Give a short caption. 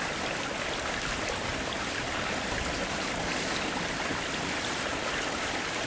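Steady rushing of a fast-flowing creek. A few short sharp clicks stand out.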